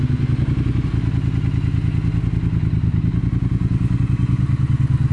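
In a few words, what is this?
motorcycle engine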